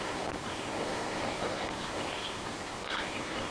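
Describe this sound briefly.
Steady low hum and hiss from the videotape soundtrack.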